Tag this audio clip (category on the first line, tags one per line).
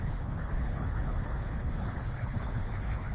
Soundscapes > Nature
data-to-sound
artistic-intervention
natural-soundscape
phenological-recording
raspberry-pi
modified-soundscape
field-recording
Dendrophone
alice-holt-forest
weather-data
soundscape
nature
sound-installation